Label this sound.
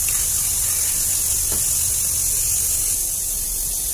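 hiss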